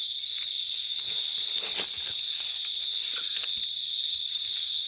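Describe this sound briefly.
Steady high-pitched insect chorus droning without a break, with the scattered crackle and crunch of footsteps and hands moving through dry leaf litter.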